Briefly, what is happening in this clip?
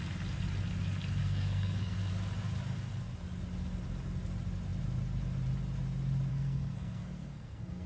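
Raw pork cubes with onion and garlic sizzling in a hot stainless-steel wok.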